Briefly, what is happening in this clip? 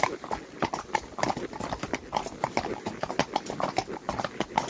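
Hoofbeats of several horses on a wet paved road, a steady, uneven stream of hoof strikes on the tarmac.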